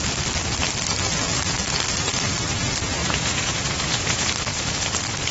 Machar municipal landfill, Canada - Refuse pile burning
Huge bonfire of wood scraps and brush burning aggressively in the middle of the landfill clearing. Gulls and crows heard toward the end. Zoom H2n with EQ and levels postprocessing. Some wind.